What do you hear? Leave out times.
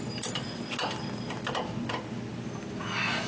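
A few sharp, irregular metal clicks and taps of hand and tool against parts on the engine block while the coolant temperature switch is being fitted.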